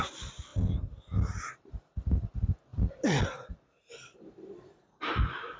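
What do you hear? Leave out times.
A man grunting and blowing out hard breaths with the strain of each rep on a cable back exercise: a string of separate breathy bursts, several of them with a groan that drops in pitch.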